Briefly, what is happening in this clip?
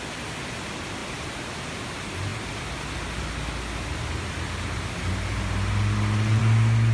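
Steady rush of white water tumbling over the rocks of Ravana Falls' cascades.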